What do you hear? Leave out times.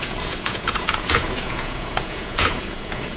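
Computer keyboard typing: scattered key clicks in short, irregular bursts as commands and numbers are entered.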